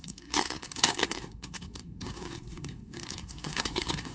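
Foil wrapper of a trading-card booster pack crinkling and tearing as it is peeled open by hand, in irregular bursts that are loudest about half a second to a second in, then lighter crinkles.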